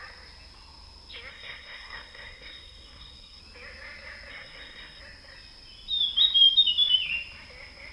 華龍巷, 五城村, Yuchi Township - Frogs chirping and Birds singing
Frogs chirping, Birds singing, in the woods